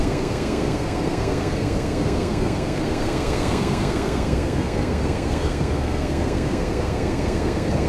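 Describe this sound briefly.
Steady rush of river water pouring over a spillway, with wind buffeting the microphone.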